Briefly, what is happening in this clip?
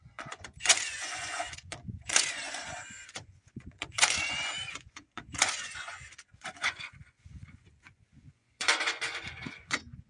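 Milwaukee Fuel cordless impact wrench hammering lug nuts loose on a car wheel in a series of short bursts, several beginning with the motor's rising whine.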